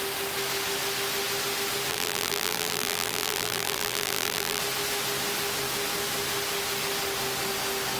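A model plane's motor and propeller running at a steady pitch in flight, heard from the onboard camera as one steady hum under a loud rush of wind over the microphone.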